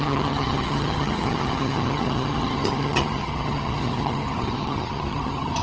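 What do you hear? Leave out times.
Diesel engine of a loaded BharatBenz 2523 6x4 tipper truck pulling away and climbing, its pitch stepping up and down through the gears.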